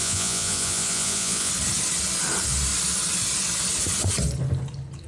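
Bathroom sink faucet running into the basin, a steady rush of water that stops abruptly about four and a half seconds in, just after a sharp knock.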